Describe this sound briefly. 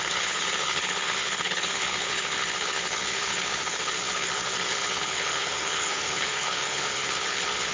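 Ryobi 18V cordless SDS rotary hammer drill running with its hammer action, boring into a brick wall.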